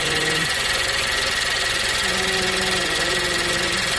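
The Nissan Juke Nismo RS's 1.6-litre turbocharged four-cylinder idling steadily. Its freshly fitted blow-off valve is still closing too late on the return to idle, which the owners take for a vacuum leak that makes the idle stumble.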